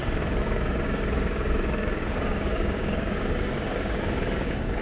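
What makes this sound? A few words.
ambient noise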